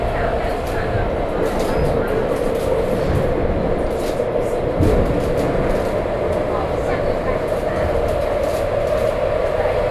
Taipei Bridge - in the MRT train